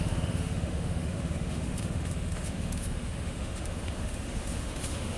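A motor running steadily with a low, pulsing rumble, the loudest sound throughout. Over it come faint crackles and rustles as a cast net is gathered up on gravel.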